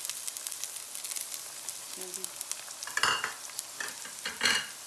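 Onions and spices frying in hot oil in a non-stick pan, a steady sizzle and crackle. Two louder bursts of sizzling come about three and about four and a half seconds in, as chopped green chillies go into the hot oil.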